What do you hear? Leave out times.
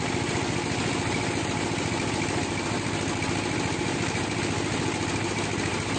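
Large stationary band sawmill running steadily, its blade sawing lengthwise through a big log: a loud, unbroken machine drone with hissing saw noise.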